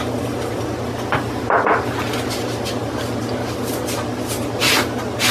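A utensil clinks sharply against a mixing bowl twice, just under two seconds in, then a few soft scrapes and swishes as the sugar and spice filling is stirred, over a steady low hum.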